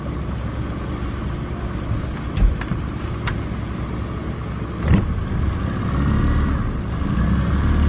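Boat motor running steadily, with a few sharp knocks. About five and a half seconds in, it grows louder and a higher steady tone joins it.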